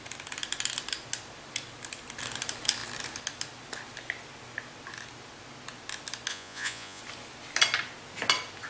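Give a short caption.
Small plastic clicks and taps from a hot glue gun and a plastic cup lid being handled while glue is applied.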